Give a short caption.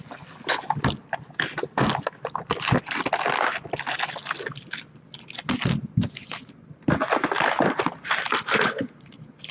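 A sealed box of trading-card packs being torn open, its plastic wrapping and packs ripped and crinkled in irregular crackles and short tearing bursts.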